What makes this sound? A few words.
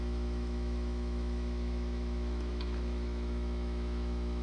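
electrical hum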